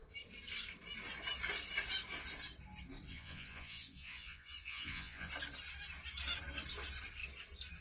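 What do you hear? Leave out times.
Small aviary finches calling.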